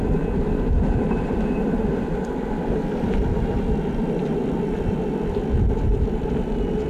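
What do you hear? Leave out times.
Backfire Zealot electric skateboard rolling along a paved trail: a steady rumble of wheels on asphalt mixed with wind buffeting a helmet-mounted microphone.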